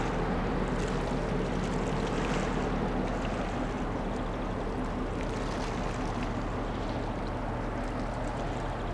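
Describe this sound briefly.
Passing oil/chemical tanker's engine humming steadily, with water rushing along the hull and splashing from a discharge outlet in its side.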